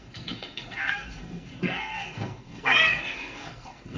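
Domestic cat meowing three times, about a second apart, while being rubbed dry in a towel after a bath: an upset, protesting cat.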